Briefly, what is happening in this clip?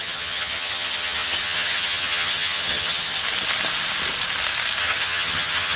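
Chunks of crocodile tail meat frying in a hot metal wok with a steady, loud sizzle.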